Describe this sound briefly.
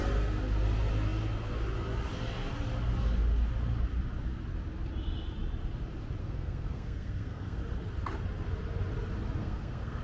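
City street traffic: a steady rumble of passing cars.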